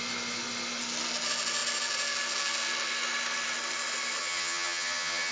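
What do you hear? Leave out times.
Band saw running and cutting through a wooden leg blank. The noise is loud and steady, with a few brief dips where the cut eases.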